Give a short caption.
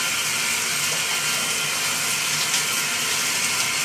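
Water running steadily in a bathtub.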